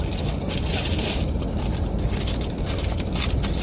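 Packaging crinkling and rustling as accessories are unpacked by hand, in irregular crackles, the sharpest just over a second in.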